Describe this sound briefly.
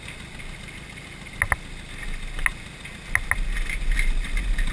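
Drift trike rolling down asphalt at speed, its hard plastic-sleeved rear wheels rasping on the road with wind rushing past. After a few clicks early on.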